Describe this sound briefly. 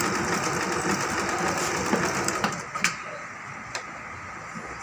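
Juki computerised sewing machine running steadily while sewing an overlock stitch along a fabric edge.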